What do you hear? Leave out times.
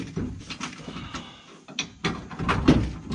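Irregular metal clanks, knocks and scrapes from tools and parts being worked on under a car's stripped front end, mixed with a few short grunts or mumbled sounds from the men doing it.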